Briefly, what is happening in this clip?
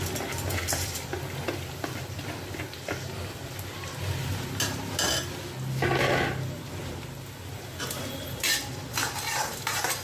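Black soybeans sizzling as they fry in hot mustard oil with onions in a kadhai.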